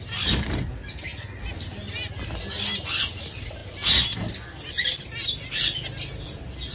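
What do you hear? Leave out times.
Caged finches chirping with many short, high notes, with bursts of wing flutter as they flit between perches.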